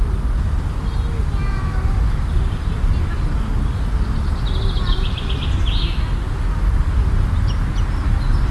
mutter mit kind und kinderwagen, winde und verkehrslärm der nahen srasse
soundmap nrw:
social ambiences, topographic fieldrecordings
stadtpark, am weg